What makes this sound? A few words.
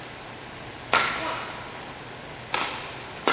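badminton racket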